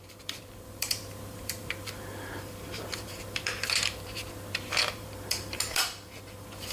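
Canon EOS 630 35mm film camera being fired again and again to run through the roll's exposures: a series of sharp shutter clicks, each with a short mechanical snap of the film advancing, at irregular intervals about half a second to a second apart.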